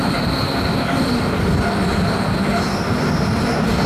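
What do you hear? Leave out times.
Berlin S-Bahn class 485 electric train heard from inside while running at speed: wheels rumbling on the rails with clicking of rail joints.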